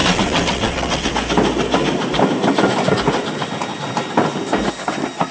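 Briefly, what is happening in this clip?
Bulleid 'Battle of Britain' class 4-6-2 steam locomotive pulling its train away: steam hissing and the coaches' wheels clattering over the rail joints as they pass.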